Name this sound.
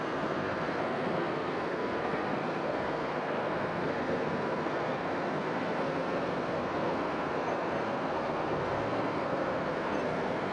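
subway train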